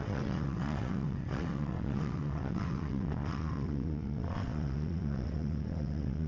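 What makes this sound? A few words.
ATV engine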